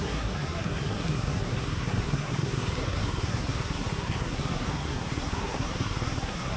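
Motorcycle engine running steadily while riding, over a haze of road and traffic noise.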